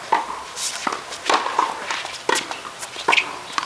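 Tennis rally on a hard court: one sharp, loud racket strike on the ball about a second in, with quieter ball bounces, more distant hits and scuffing footsteps around it.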